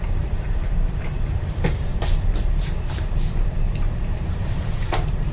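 Steady low rumble of a car ferry's engines heard inside a cabin. Over it come light crackles and clicks from a flaky cream-filled pastry and its clear plastic food tray being handled, about one and a half seconds in and again near the end.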